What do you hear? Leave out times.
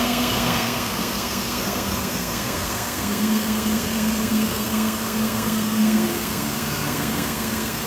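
Hanwha SL20H CNC Swiss-type sliding-headstock lathe running a machining cycle, coolant spraying over the spinning workpiece: a steady mechanical whir and hiss.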